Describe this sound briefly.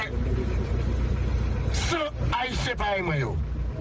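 A man speaking in short, broken phrases over a steady low rumble, with pauses between the phrases.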